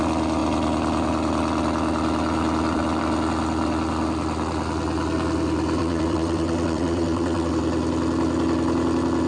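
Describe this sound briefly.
Ford Mustang GT 5.0 V8 cold start through a Corsa Extreme cat-back with a double X pipe: the starter cranks briefly.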